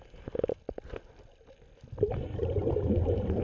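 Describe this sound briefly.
Scuba diver breathing through a regulator underwater.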